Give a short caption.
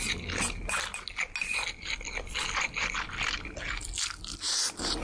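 Close-miked ASMR eating of Indomie Mi Goreng fried instant noodles: noodles slurped up off chopsticks several times in long hissing sucks, with moist chewing and crunching bites in between.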